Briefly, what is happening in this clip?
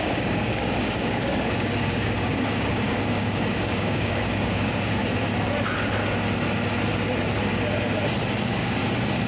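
Steady background hum and air noise of a workshop, with a low electrical or fan drone under an even hiss.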